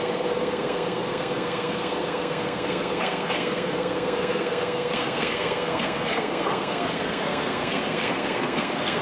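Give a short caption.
Tokyo Metro 08 series electric train pulling slowly into a station: wheels clicking over rail joints under the whine of its traction motors, which falls in pitch as it slows.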